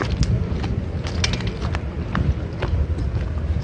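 Footsteps crunching on gravel, irregular sharp crunches over a low rumble of wind on the microphone.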